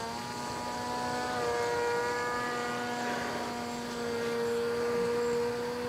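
Electric motor and propeller of a radio-controlled foam model plane whining steadily in flight, the pitch stepping up slightly twice in the first couple of seconds as the throttle changes. A short click right at the end.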